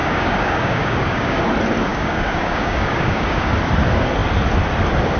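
Distant jet-engine rumble of an Airbus A380 rolling along the runway: a steady low roar that grows louder toward the end.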